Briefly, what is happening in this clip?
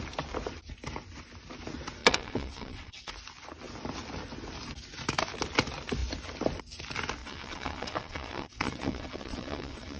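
Reformed gym chalk bars being crushed and crumbled by hand: an irregular run of dry crunches and crumbling, with sharper snaps as pieces break.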